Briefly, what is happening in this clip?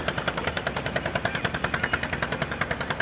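An engine running steadily with a fast, even chugging.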